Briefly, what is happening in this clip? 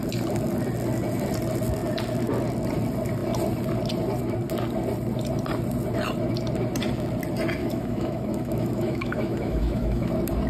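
Eggs frying in a cast-iron pan on a portable gas stove: a steady low hum with many small scattered crackles and pops.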